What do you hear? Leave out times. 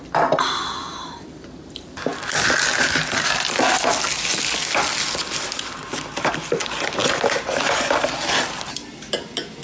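Dishes and cutlery clattering.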